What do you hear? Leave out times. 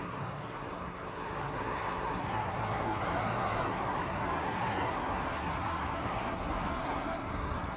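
Airbus A330-243 airliner landing and rolling out on the runway, with the steady noise of its Rolls-Royce Trent 700 jet engines.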